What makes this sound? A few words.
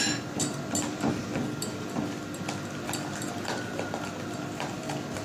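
spatula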